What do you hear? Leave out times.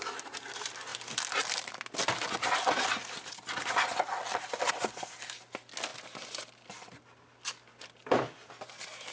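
Clear plastic bags holding styrene model-kit sprues crinkling and rustling in irregular bursts as the bagged parts are handled.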